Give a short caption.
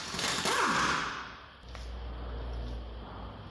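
Tool work on a car's front suspension.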